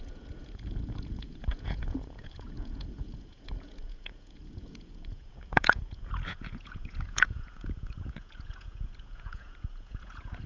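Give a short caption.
Water sloshing and gurgling around a small camera bobbing at the surface.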